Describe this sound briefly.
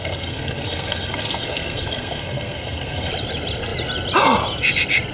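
Meadow nature ambience: a steady faint insect drone.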